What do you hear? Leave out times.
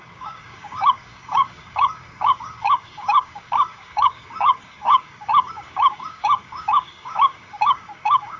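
White-breasted waterhen calling.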